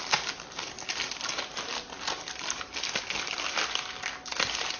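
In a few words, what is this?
plastic bag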